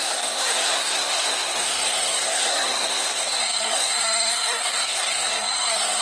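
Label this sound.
angle grinder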